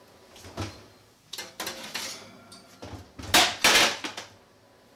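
Kitchen cookware being handled: a run of knocks and clattering, with the loudest rattling stretch about three and a half seconds in.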